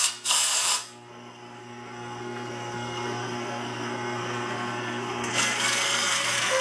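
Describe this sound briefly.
Wood lathe running with a steady hum while a spinning wood pepper mill blank is worked, giving four long stretches of rasping tool-on-wood noise. Between them come three brief clusters of rapid sharp clicks.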